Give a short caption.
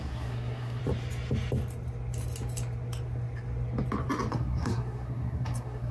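Rhinestones tipped from a small clear plastic box and spread across a rhinestone template, rattling and clicking. Scattered sharp clicks run through it.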